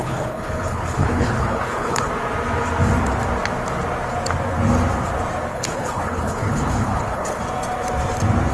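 Fingers handling paper tabs on a handmade card, lifting and pressing them: scattered light clicks and dull thumps at irregular intervals.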